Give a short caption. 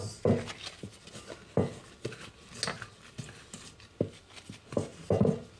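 Hands working a soft, sticky pizza dough on a floured wooden board.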